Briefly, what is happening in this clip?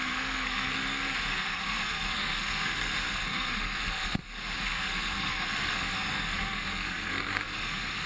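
Honda CRF450R dirt bike's single-cylinder four-stroke engine running hard, its revs rising and falling as the rider accelerates and eases off, with heavy wind noise over the helmet-mounted microphone.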